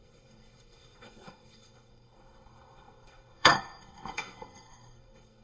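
Ceramic soup bowl giving a sharp, ringing clink about three and a half seconds in, followed by a lighter clink just after, over a faint steady hum.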